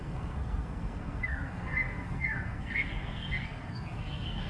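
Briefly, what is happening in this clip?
Birds chirping: short calls again and again, some sliding down in pitch, over a steady low rumble.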